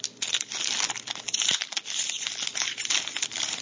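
Foil wrapper of a Topps Chrome trading-card pack crinkling as it is torn open and crumpled by hand, a dense crackle of many sharp little snaps that stops at the end.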